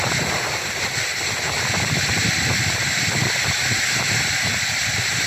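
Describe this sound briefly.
Wind buffeting the microphone in irregular low gusts over a steady outdoor hiss.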